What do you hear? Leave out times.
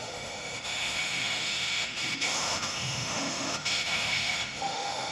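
Compressed air from a blow gun hissing into the engine's oil drain hole through a rag, surging and easing in repeated blasts, to blow the last of the old oil out of the crankcase.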